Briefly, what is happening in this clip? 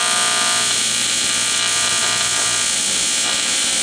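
AC TIG welding arc on aluminum, buzzing steadily as a fillet weld is run on a T-joint.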